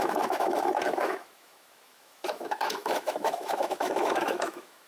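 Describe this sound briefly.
Hand work on hard parts: a string of clicks and knocks, with two longer stretches of scraping or rubbing.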